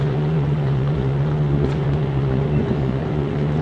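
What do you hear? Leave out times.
Steady low engine hum from a harbour tug and a large container ship, with wind rumbling on the microphone.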